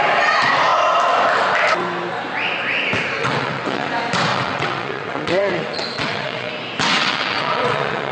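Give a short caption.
Volleyball play in a reverberant gymnasium: repeated sharp hits and bounces of the ball, with players' voices calling out and chattering throughout.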